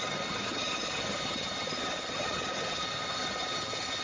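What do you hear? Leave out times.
Gazelle helicopter's Turbomeca Astazou turboshaft running on the ground with the rotors turning: a steady, high-pitched turbine whine made up of several constant tones over a rushing noise.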